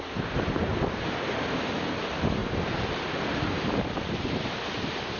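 Strong wind buffeting the microphone over the steady rush of a choppy sea and breaking spray.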